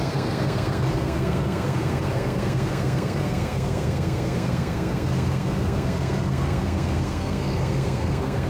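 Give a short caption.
Water-curtain paint spray booth running.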